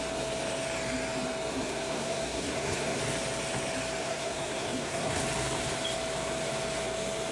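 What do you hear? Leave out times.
Shark vacuum cleaner running through its crevice tool with a steady whine, sucking up sequins and foil confetti off carpet with an irregular crunchy rattle of pieces pulled into the nozzle.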